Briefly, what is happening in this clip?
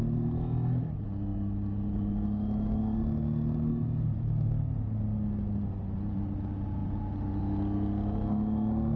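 Triumph Tiger 800 XCA's three-cylinder engine running under way.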